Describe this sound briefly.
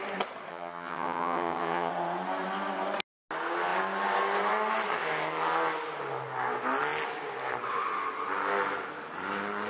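Rally car engines revving hard, the pitch climbing and dropping again and again through gear changes.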